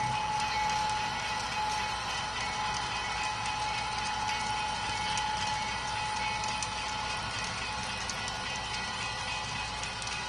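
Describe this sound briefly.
HO-scale model freight train running past.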